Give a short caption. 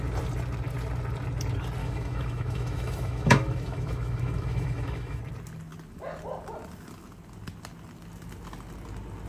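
A pot of soup boiling on a glass-top cooktop: a steady bubbling hiss with a low hum.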